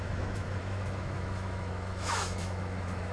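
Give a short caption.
Sport motorcycle engine running steadily while riding at road speed.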